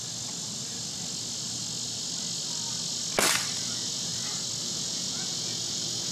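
A single sharp crack about three seconds in: a Crosman 760 Pumpmaster pump-up air rifle firing a BB.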